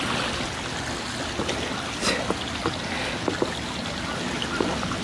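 Shallow creek water running and trickling steadily over flat rock, with a few short clicks scattered through it.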